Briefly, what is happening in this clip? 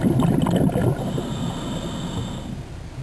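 Scuba diver's breathing heard underwater: two spells of bubbling, crackling exhalation through the regulator.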